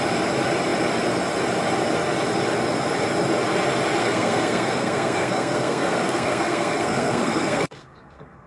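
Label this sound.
blowtorch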